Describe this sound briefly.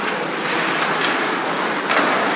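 Ice hockey rink noise during play: a steady hiss of skates on the ice under the hall's crowd noise.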